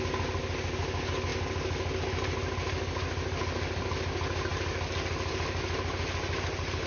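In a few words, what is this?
boat engine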